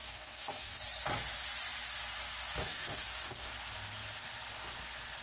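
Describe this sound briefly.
Longaniza sausage starting to sizzle in a hot frying pan.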